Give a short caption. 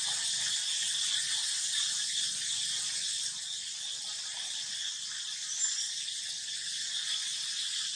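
Steady, high-pitched chorus of insects buzzing without a break.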